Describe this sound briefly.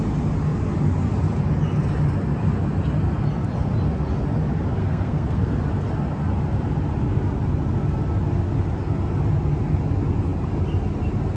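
Steady running noise of a moving vehicle.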